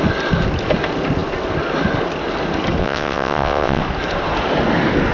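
Wind buffeting the microphone of a handlebar-mounted camera on a moving bicycle: a steady rushing with irregular low gusts.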